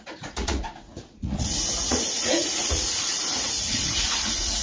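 A few knocks as a plastic wash basin is handled at a sink, then the faucet is turned on about one and a half seconds in and water runs steadily into the sink. One sharp knock near the end as the basin is handled under the stream.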